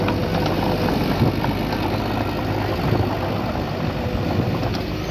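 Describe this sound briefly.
Heavy diesel engine of earthmoving equipment running steadily.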